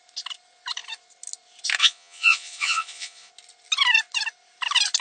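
A quick, irregular series of short, high squeaky chirps, about a dozen, each bending in pitch, over a faint steady tone.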